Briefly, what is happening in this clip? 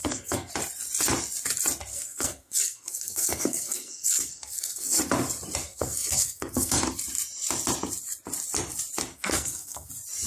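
Wooden spatula knocking and scraping against an enamel saucepan as thick carrot fufu dough is turned and mashed.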